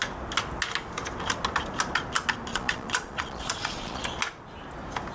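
Rapid, uneven series of sharp plastic clicks and taps, about two dozen, as a microwave's plastic door-latch and switch assembly is handled. They stop about four and a half seconds in.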